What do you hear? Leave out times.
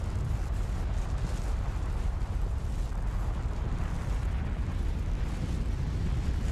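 Deep, steady rumble of a volcanic eruption, with a rushing hiss above it.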